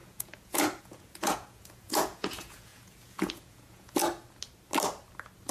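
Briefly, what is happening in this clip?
Green slime made from Elmer's school glue and borax solution being squished, stretched and poked by hand, giving irregular sticky clicks and pops.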